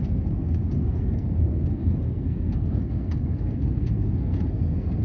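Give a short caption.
Steady low rumble inside the cabin of an Airbus A321neo in flight: engine and airflow noise.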